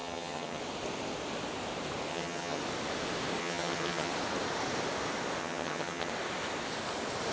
Shimen District, 新北市 - the waves
Big waves, sound of the waves
Zoom H4n+Rode NT4(soundmap 20120711-14 )